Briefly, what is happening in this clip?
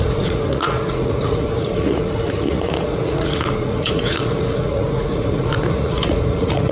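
Crunching and chewing of broken fired-clay diya pieces in the mouth.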